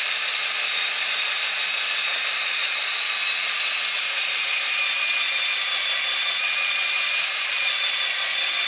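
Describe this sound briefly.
The LEGO 8110 Unimog's M motor driving the winch through its gearing, running steadily with a high whine as it reels in the winch string under load. The winch is not strong enough to pull the truck up.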